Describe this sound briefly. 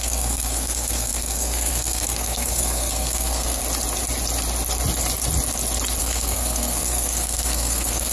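Breadcrumb-coated cod fillets sizzling in hot oil in a frying pan.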